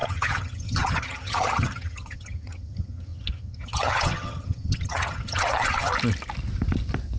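Sloshing and splashing in shallow muddy water in irregular bursts, with small wet clicks, as a person wades and gropes in the mud for clams.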